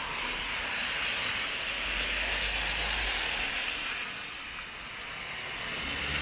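Rainy city street: a steady hiss of rain and wet pavement over a low traffic rumble that swells twice as vehicles pass.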